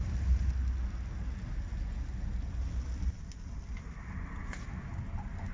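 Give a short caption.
Tacos and a quesabirria sizzling as they fry in barbacoa fat on a flat steel griddle.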